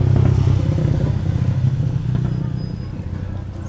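A motor vehicle's engine running close by as it passes, loudest about half a second in and fading over the following few seconds.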